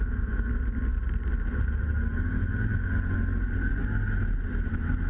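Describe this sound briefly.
Snowmobile engine running steadily at cruising speed, heard from a camera mounted on the sled's bodywork: a constant whine over a heavy low rumble.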